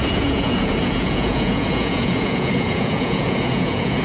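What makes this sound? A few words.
freight train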